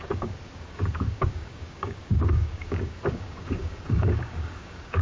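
Irregular low thumps and short knocks, about one a second, on a plastic sit-on-top kayak as the anchor line is jerked by hand to feel the anchor striking the bottom.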